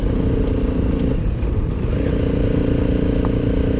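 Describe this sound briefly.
Motorcycle engine running steadily while riding, over a constant low rumble.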